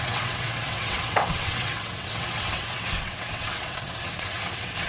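Beef, broccoli and shiitake mushroom sizzling in hot oil in a non-stick pan while a silicone turner stirs and tosses them: a steady sizzle with the soft scraping of the turner.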